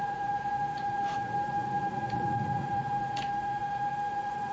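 Steady high-pitched electrical hum, one clear tone with a fainter overtone, from the roughly 400 Hz, 12-volt supply energising the instrument's small power transformer. A few faint clicks sound over it.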